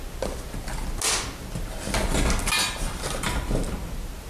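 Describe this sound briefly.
Small cardboard parts boxes being handled and knocked down onto a bench: irregular sharp knocks and clacks, a few of them loud.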